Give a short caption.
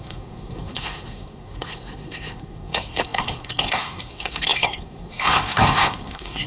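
Hands handling and taking apart the metal chassis, circuit board and hook-switch bracket of a rotary dial telephone.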